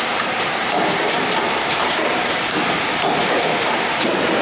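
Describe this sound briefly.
Clothes-peg assembling machine running: its vibratory bowl feeders make a dense, steady rattle and clatter of parts, with fine rapid clicking throughout.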